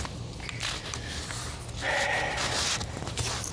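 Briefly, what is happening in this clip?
Phone handling noise: scattered sharp clicks and a brief rustle as the phone is fingered and refocused.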